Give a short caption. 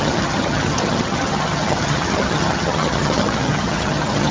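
Shallow creek rushing and splashing over smooth granite slabs in a small cascade: a steady, even rush of water.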